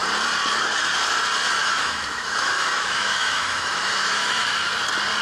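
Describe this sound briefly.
ATV engine running as the quad rides a rough dirt trail, its engine speed rising and falling.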